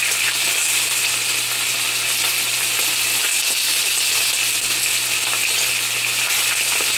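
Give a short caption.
Steady sizzling hiss with scattered crackles, over a faint steady low hum.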